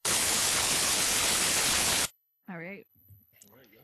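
A loud burst of white-noise static, about two seconds long, that starts and stops abruptly. It is an editing transition effect between segments, and a voice begins soon after it.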